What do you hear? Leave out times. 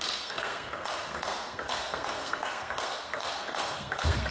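Table tennis balls clicking off bats and tables in a dense run of sharp ticks.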